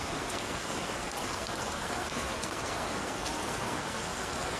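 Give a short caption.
Steady rain falling: an even hiss with scattered small drop ticks.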